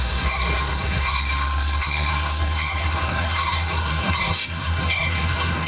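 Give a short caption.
Union Pacific freight train passing close at speed.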